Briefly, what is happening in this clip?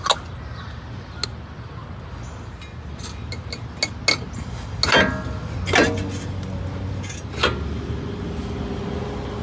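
Metal clicks and clinks from a new brake caliper and its pads being handled and fitted over a brake rotor.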